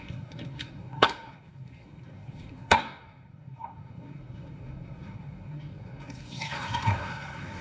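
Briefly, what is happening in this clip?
Slotted metal spatula stirring shredded chicken in a metal wok.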